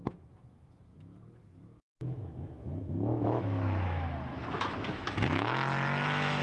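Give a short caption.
Off-road race truck engines revving hard, their pitch climbing and dropping with throttle and gear changes, across several short spliced clips.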